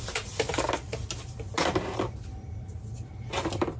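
Hard plastic Flowbee spacer attachments clicking and clattering as they are handled and sorted: a few separate sharp clicks, the loudest just under two seconds in, and more near the end.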